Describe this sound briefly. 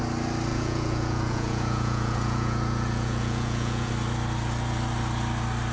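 Gas engine of a Predator 4400 PSI pressure washer running steadily, with the bypass water from the external unloader splashing into the buffer tank.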